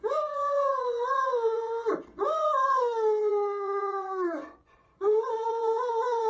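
Great Dane howling: three long, wavering howls, each sliding down in pitch at its end, the last one cut off abruptly.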